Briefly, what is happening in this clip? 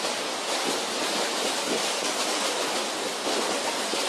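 Stormy sea around a large ship's bow: a steady rushing hiss of breaking waves and spray, with wind.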